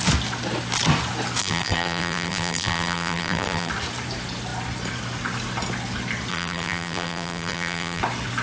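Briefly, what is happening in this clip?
Chef's knife chopping slabs of crispy deep-fried pork belly on a plastic cutting board.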